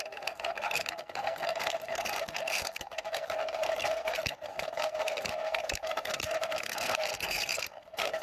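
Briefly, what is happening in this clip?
Steel shaft being turned by a cutting tool on a motor-driven turning rig: a steady motor whine with a dense scraping crackle from the cut.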